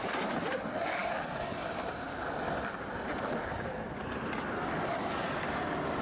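Skateboard wheels rolling steadily over smooth concrete.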